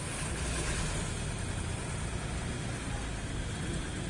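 Bus engine idling: a steady low hum with a noisy hiss over it, unchanging throughout.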